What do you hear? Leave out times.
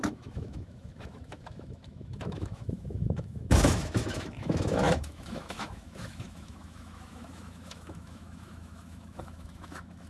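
Cement-weighted plastic 55-gallon drums knocking and thudding against an aluminum boat's hull as they are shifted.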